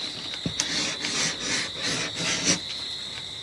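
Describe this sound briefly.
Felt-tip marker scratching and squeaking across paper in short, irregular strokes as scalloped tree outlines are drawn, over a steady high-pitched background tone.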